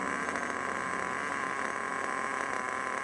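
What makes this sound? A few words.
nitro RC engine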